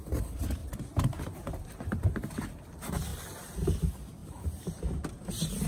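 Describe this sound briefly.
Footsteps and clothing rustle from people moving over rough stone and snow, with irregular low thumps and rumble from a handheld camera being carried.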